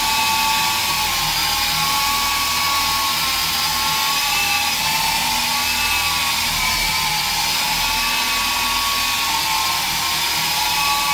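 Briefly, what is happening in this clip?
Electric RC helicopter (T-34, LiPo-powered) in flight: a steady high-pitched motor and rotor whine whose pitch wavers gently up and down as it hovers and moves about.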